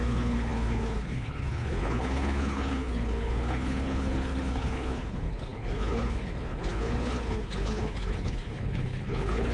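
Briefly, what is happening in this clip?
Side-by-side UTV engines revving across sand, the pitch rising and falling over and over as the throttle is worked, over a steady rumble.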